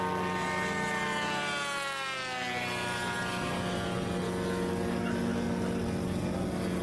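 The 150cc gas engine of a giant-scale RC Pitts Model 12 biplane is running in flight with a steady propeller drone. Its pitch falls between about a half and two and a half seconds in, then holds level.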